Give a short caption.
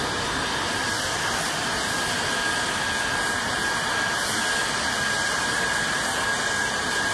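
F-35B Lightning II's F135 turbofan jet engine running steadily: a loud rush with a high whine.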